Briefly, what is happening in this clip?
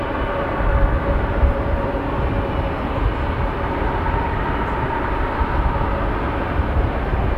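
Jet airliner engines running: a steady rumble with a few faint, held whining tones.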